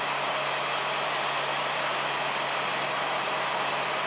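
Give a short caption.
Steady turbine rush with a low hum from an Airbus A320-211 during pushback by a tow tug.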